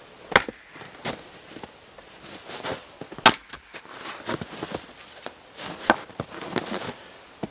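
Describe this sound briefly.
Axe splitting firewood rounds on a chopping block.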